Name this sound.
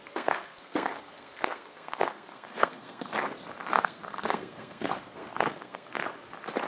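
footsteps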